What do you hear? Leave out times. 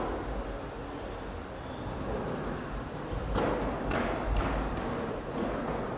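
Stock-class electric 1/10 touring cars racing on a carpet track, their motors giving a high whine that rises and falls as they pass. Several sharp knocks come through.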